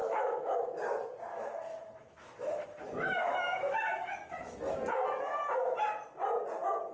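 Dogs in shelter kennels barking, one bark after another with hardly a break.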